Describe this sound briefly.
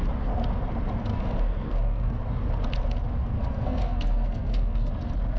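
Bicycle riding along a gravel path: a steady low rumble of tyres rolling over gravel, with many scattered sharp clicks and ticks throughout.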